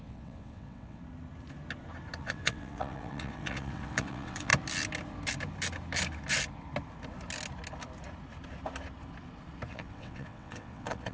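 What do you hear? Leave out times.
Sharp metallic clicks and taps of a nut driver and socket working the mounting bolts behind a car's touchscreen display, coming in clusters.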